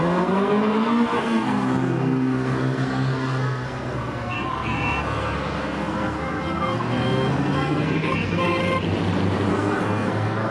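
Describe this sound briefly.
Car engines revving, their pitch gliding up and down.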